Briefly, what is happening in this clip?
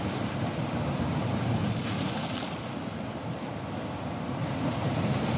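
Ocean waves breaking.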